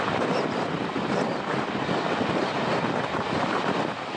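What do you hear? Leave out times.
Steam-hauled passenger train hauled by class 01 locomotive 01 202, running steadily and heard at an open coach window: wheels running on the rails, with wind rushing over the microphone.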